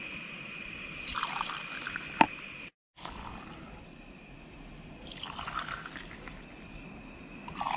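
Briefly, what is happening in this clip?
Hot coffee poured from a steel tumbler into a mug and back, in several pours.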